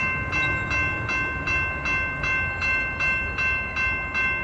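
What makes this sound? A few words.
crossing bell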